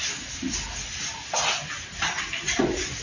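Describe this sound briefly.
Whiteboard eraser rubbing across a whiteboard in repeated short wiping strokes.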